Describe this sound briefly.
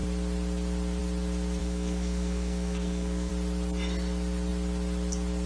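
Steady electrical mains hum: a low, even buzz with a ladder of evenly spaced overtones that does not change.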